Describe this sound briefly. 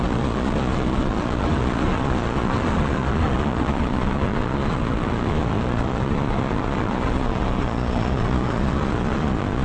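Steady city-street background noise, a continuous hum of traffic and the street.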